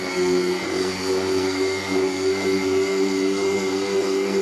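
Corded electric random-orbit sander running at a steady pitch, its pad scuffing the painted fuel tank of a Yamaha Virago XV535 with 600-grit paper to prepare it for respraying.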